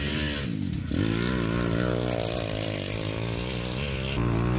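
Zongshen ZS190cc single-cylinder four-stroke engine of an off-road shifter kart revving up and down as the kart is driven hard across grass. About a second in the revs drop sharply and climb again.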